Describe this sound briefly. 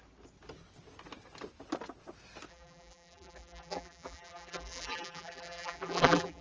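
Irregular clicks, knocks and scuffing of hands and a tool working among the loosened plastic dashboard parts of a pickup.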